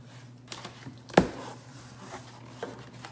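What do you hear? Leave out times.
Cardboard shipping box being opened: a knife slitting the packing tape and the flaps being pulled open, with a scattering of sharp cardboard clicks and knocks.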